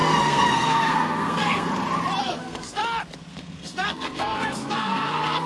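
Car tires squealing as a car speeds away and swings through a turn, over its running engine. The squeal fades about two seconds in, and voices shout over the fading engine.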